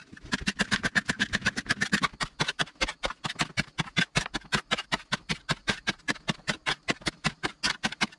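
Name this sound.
digging tool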